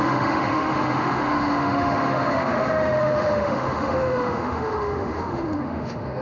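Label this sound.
electric dirt bike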